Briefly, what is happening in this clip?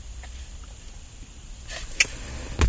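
Handling noises inside a car.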